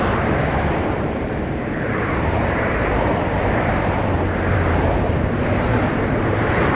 Toulouse, France - crossing under the highway
in the centre of the pedestrian crossing under the highway
Captation : ZOOMH6